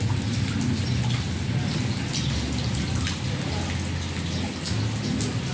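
Light, scattered ticks of an empty brushed-chrome Zippo lighter case being handled and turned in the fingers, over a steady low hum.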